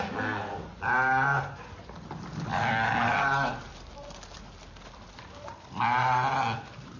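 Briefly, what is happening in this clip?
Goats and sheep bleating.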